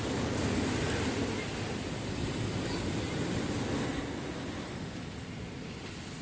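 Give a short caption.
Ocean waves breaking on a sandy beach and washing up the shore in slow surges that swell and fade.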